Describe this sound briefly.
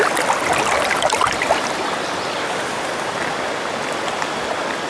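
Shallow lake water lapping and trickling along a muddy shore, a steady wash broken by three brief bouts of splashing.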